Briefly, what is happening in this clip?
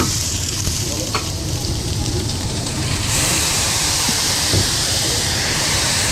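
Vegetables sizzling on a flat-top steel griddle while metal spatulas scrape and clack against the plate.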